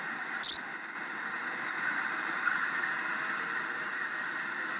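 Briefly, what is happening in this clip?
City street ambience: a steady hum of traffic.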